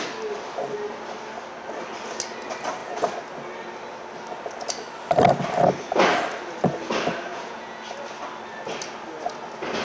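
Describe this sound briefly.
Two wires being joined in one crimp terminal by hand at a workbench: scattered small clicks, knocks and rustles of wire, terminal and hand crimping tool.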